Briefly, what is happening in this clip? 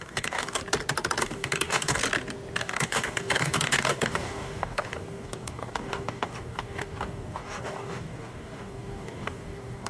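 Typing on a computer keyboard.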